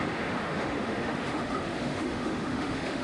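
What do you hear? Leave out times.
Narrow-gauge train carriage running along the track, heard from an open carriage window: a steady rumble and rattle of the wheels on the rails, with a clickety-clack over the rail joints.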